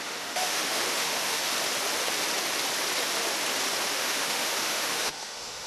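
Water rushing down a small cascade over mossy rocks, a steady splashing rush that grows suddenly louder about half a second in and drops back sharply near the end.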